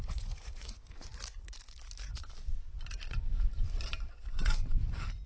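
Hands handling kit for a coffee break: irregular clicks, crinkles and scrapes, louder around the middle and again near the end, over a steady low wind rumble on the microphone.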